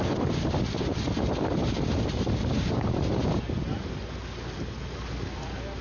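Wind buffeting the microphone outdoors: a loud, gusty rumble that drops off abruptly about three and a half seconds in, leaving a quieter steady rush.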